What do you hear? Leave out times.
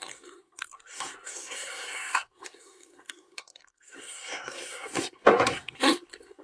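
A person eating by hand.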